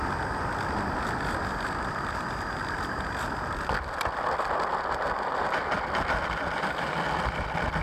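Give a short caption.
Airflow rushing past an RC P-51D Mustang model with its electric motor and propeller running, as heard through its onboard FPV camera: a loud, steady howl during the low landing approach.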